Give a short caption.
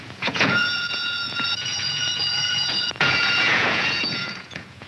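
Electric doorbell ringing.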